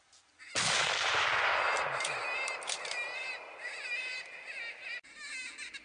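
A single rifle shot about half a second in, echoing and dying away over the next couple of seconds, followed by wavering high-pitched animal calls.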